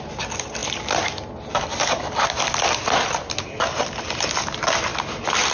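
Paper and packaging rustling and crinkling as a paint-by-numbers kit is handled and unpacked, in uneven runs with a couple of sharper crackles about two and a half seconds in.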